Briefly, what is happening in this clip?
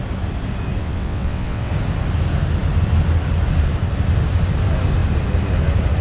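Freight train of auto rack cars rolling past, a steady low rumble of steel wheels on rail.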